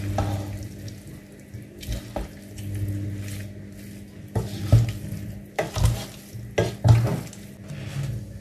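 Wooden spoon stirring a thick mix of pasta, crumbled sheep's cheese and sausage in a non-stick pot: moist squelching and scraping, with a string of short knocks and scrapes against the pot, most of them in the second half.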